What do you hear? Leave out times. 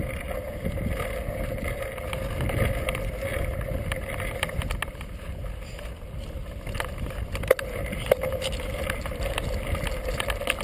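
Mountain bike ridden over a dirt trail, heard from the handlebars: new knobby Kenda tyres rolling and crunching over dirt and leaves, with frequent sharp rattles and clacks from the bike jolting over bumps.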